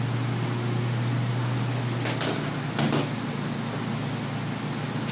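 A steady low hum with three or so sharp clicks around the middle, from handling the cardboard box and cutting tool.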